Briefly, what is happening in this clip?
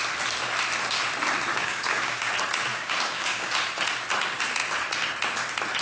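A small seated audience applauding, many hands clapping together in a dense, steady patter.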